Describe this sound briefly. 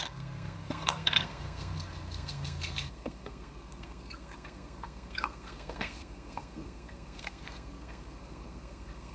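Small tabletop handling sounds.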